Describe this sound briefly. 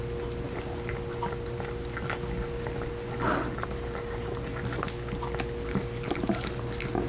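Dachshund licking and chewing food from a small cup held in a hand: many quick, irregular wet smacks and clicks of tongue and teeth.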